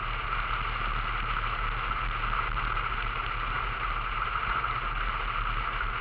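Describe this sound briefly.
Vintage Talbot car driving at a steady cruising speed: an even rush of wind and road noise over a low, steady engine hum, unchanging throughout.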